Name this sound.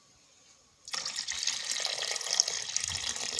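pouring water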